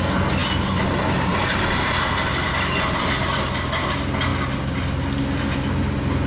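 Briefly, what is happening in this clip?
Diesel engine of a 450C LC excavator running steadily during demolition, with occasional sharp knocks and crunches from debris being broken and dropped.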